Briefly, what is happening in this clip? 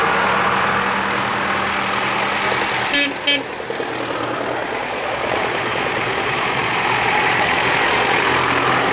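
Vintage tractors driving past one after another, their engines chugging. The sound swells as each tractor comes close and fades as it goes by, several times over.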